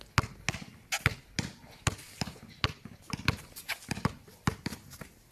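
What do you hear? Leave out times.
Basketball being dribbled on a hard court.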